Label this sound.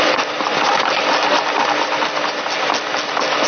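hand tools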